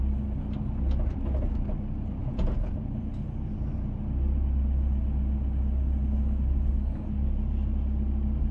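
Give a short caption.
Doosan DX55 mini excavator's diesel engine running steadily, heard from the operator's cab, its low note shifting several times as the hydraulic arm and bucket work. A few sharp knocks come from the bucket in the rubble.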